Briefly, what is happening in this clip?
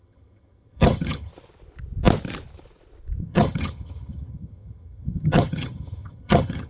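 Six shots from a Kimber K6S 2-inch .357 Magnum revolver firing hollow-point self-defense rounds.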